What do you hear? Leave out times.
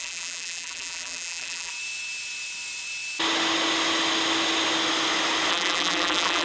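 Small band saw running and cutting a small wooden bow tie spline blank by hand, a steady motor whine with blade hiss.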